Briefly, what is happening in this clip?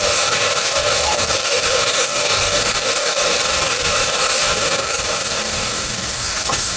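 Water from a garden hose running through the float valve of a plastic chicken trough waterer as the trough fills.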